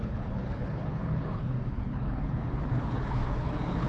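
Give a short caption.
Road traffic going by, with a lorry passing.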